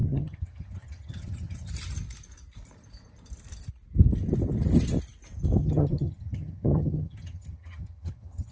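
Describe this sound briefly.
Harnessed mules shifting and stepping on a wooden plank barn floor.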